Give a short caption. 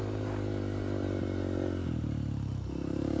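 Dirt bike engine running while the bike is ridden over rough ground.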